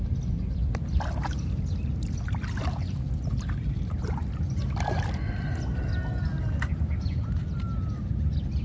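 Small splashes and drips of water as fish are worked out of a gill net in shallow floodwater and dropped into a basin, over a steady low rumble.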